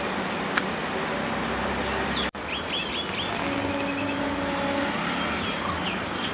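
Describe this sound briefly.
Small birds chirping and trilling over a steady outdoor background noise.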